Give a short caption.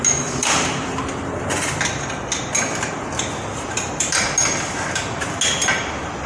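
Scattered small metallic clicks and taps of hand tools and parts being handled on a Chevrolet big-block engine with the engine off, during work to change its distributor.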